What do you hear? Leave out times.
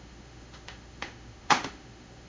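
Plastic retaining clips of an HP Chromebook G4 Education Edition's keyboard bezel clicking as a metal spudger pries the bezel edge upward, releasing the clips one by one. Sharp single clicks at irregular intervals, about two dozen, some in quick pairs.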